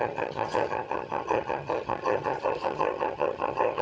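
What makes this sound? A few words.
model train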